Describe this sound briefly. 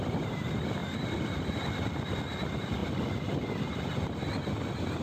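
Wind rushing over the microphone of a phone on a moving bicycle, a loud steady roar of noise.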